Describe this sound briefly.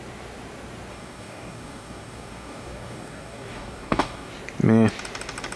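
Quick, faint clicking at a computer as photos are stepped through in an editing program, over a low steady hum.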